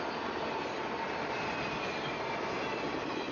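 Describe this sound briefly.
Autorack freight cars rolling past on steel wheels.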